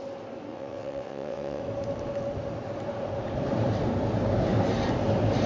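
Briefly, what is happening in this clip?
Electric commuter train approaching and running past on the tracks below.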